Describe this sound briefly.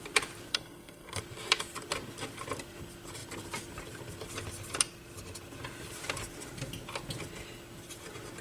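Irregular small clicks and taps of hands handling a turntable's plastic speed-selector assembly and its wiring, over a faint steady hum.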